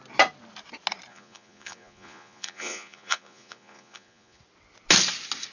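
Sharp metal clicks of rifle cartridges being handled and pressed into a box magazine, a few scattered clicks. About four and a half seconds in comes one much louder sharp crack with a short fading tail, then two more small clicks.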